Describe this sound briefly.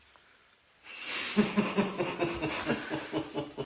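Adults laughing hard in rhythmic bouts.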